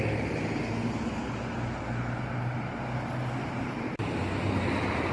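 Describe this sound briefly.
Road traffic noise.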